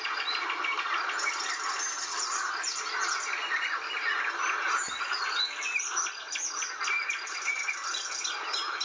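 A dense chorus of many birds chirping and calling at once: a steady crowd of short squawks, whistled glides and ticking notes over a continuous hiss.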